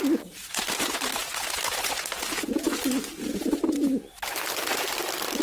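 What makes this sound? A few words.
pigeon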